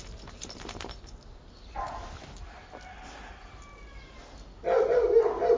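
Dogs barking at a shelter, loudest in a stretch of barking about four and a half seconds in, with soft rustling and handling noise earlier on.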